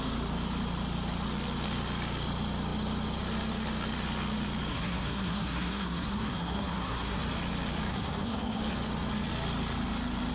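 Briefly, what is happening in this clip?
Bandit SG-40 stump grinder's engine running steadily under load as its spinning cutter wheel grinds a stump into chips.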